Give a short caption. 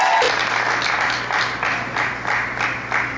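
Crowd cheering.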